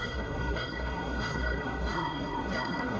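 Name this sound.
locomotive bell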